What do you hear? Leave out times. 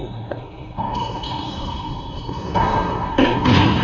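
Racquetball rally in an enclosed court.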